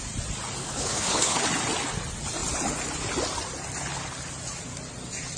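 Small sea waves washing on a sandy shore, over a low steady hum and light wind on the microphone.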